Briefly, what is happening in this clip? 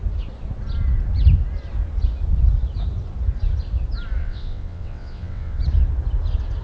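Small songbirds chirping, with many short high chirps in quick succession, over a fluctuating low rumble.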